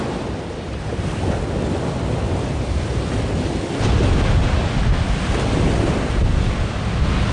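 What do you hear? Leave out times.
Wind rumbling on the microphone over the wash of surf breaking on a sandy beach.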